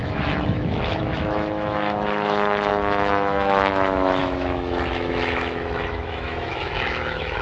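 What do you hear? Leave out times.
Pitts Special aerobatic biplane's propeller engine running through a display.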